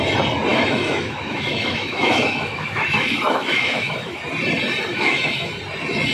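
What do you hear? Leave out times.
Passenger train coaches rolling past at close range: steel wheels rumbling and clattering on the rails, swelling into louder clatter a few times as wheel sets pass.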